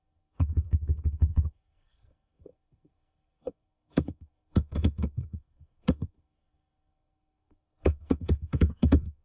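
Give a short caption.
Typing on a computer keyboard.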